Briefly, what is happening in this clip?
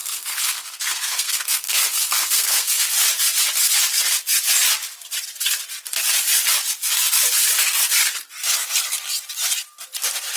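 Abrasive rubbing by hand: rapid, irregular rasping strokes of the kind made by sanding, filing or wire-brushing.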